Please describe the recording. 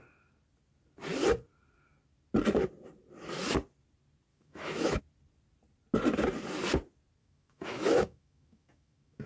Sound effects > Objects / House appliances
OBJCont-Samsung Galaxy Smartphone Case, Box, Slide Nicholas Judy TDC
Box case sliding.
box, case, close, open, Phone-recording, slide